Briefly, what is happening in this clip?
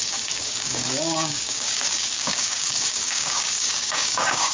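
Ground beef and onions sizzling in butter in a nonstick skillet, with a spoon stirring and scraping now and then.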